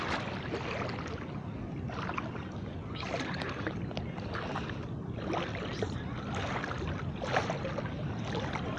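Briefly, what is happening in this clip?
Small waves lapping in shallow seawater.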